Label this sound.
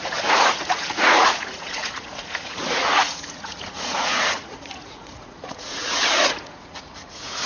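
wading water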